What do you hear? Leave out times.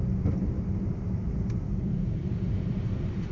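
Steady low hum and rumble inside the cabin of a parked Airbus A320, with a few scattered clicks.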